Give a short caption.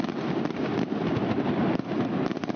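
Fireworks display: a dense, unbroken barrage of shell bursts and bangs, loud throughout.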